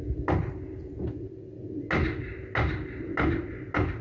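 Hammer driving nails into gable framing lumber: eight sharp strikes, one of them faint, roughly one every half second with a short pause after the first three, each leaving a brief ring.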